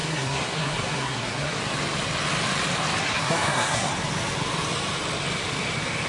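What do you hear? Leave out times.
A steady low engine-like hum under a constant wash of outdoor background noise.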